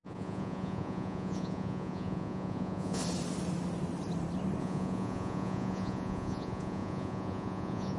Buses leaving a city bus station and the sound of air brakes on a breezy day